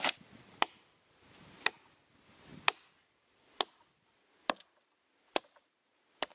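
Small hatchet chopping into a fallen log: nine sharp blows, about one a second.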